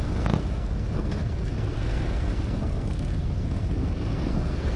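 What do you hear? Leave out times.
Peugeot Métropolis three-wheeled scooter's single-cylinder engine running steadily at low speed, heard from the rider's seat as a constant low drone and rumble with road noise.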